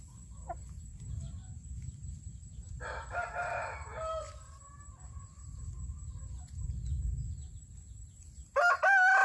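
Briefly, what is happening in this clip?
Rooster crowing.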